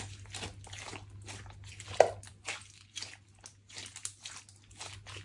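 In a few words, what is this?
slime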